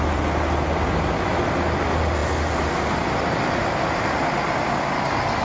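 Volvo B10M Mk2 single-deck bus's underfloor diesel engine running as the bus approaches and drives past close by. The low engine drone drops away about two and a half seconds in, leaving steady engine and road noise.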